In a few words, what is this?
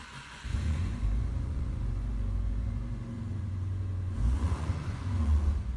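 car engine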